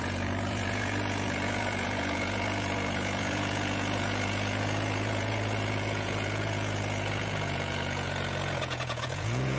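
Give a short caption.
John Deere tractor's diesel engine working hard under load, running steadily.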